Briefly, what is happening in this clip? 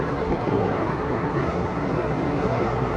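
Air China Airbus A330-300's jet engines on a landing approach: a steady rush of engine noise with a faint whine.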